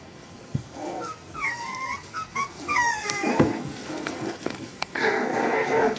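Five-week-old Jack Russell Terrier puppies at play, whining in a run of short, high, falling cries about one and a half to two and a half seconds in. Near the end comes a rough play-growl as a puppy mouths a sneaker.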